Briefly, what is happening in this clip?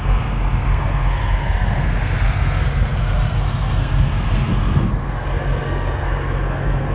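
Steady low vehicle engine hum mixed with road traffic noise.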